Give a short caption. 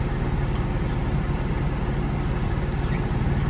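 Steady low hum of an idling vehicle engine.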